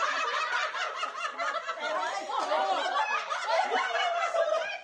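A small group of people laughing together, several voices overlapping.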